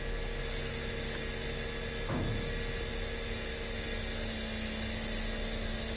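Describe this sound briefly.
Steady whirring hum of small electric motors on a model railway layout, holding several fixed tones. Two faint clicks and a short soft thump break it.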